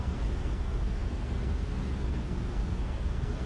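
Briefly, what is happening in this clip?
Steady rushing hiss with a low rumble underneath, unchanging throughout: the water circulation of a saltwater aquarium.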